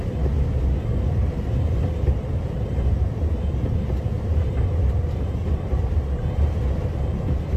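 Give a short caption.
Snowplow vehicle driving, heard from inside the cab: a steady low rumble of engine and road noise with a faint steady hum over it.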